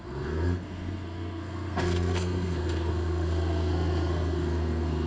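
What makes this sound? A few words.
tractor engine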